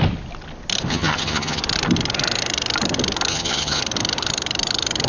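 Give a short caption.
Conventional fishing reel being cranked fast while reeling in a hooked fish.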